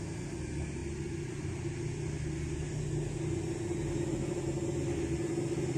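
Steady low hum over a faint hiss, slowly growing louder.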